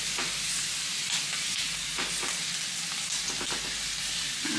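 Meat and onion frying in butter in a pan, sizzling steadily, with a few sharp clicks scattered through.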